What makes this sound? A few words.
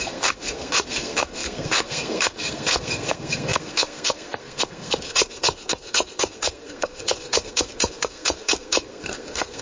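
knife chopping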